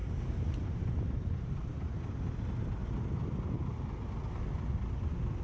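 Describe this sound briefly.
Diesel truck engine running steadily close by, a low even rumble, with road traffic behind it.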